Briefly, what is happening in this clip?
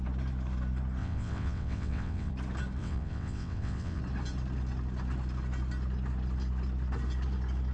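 An engine idling: a steady low hum that holds the same pitch throughout.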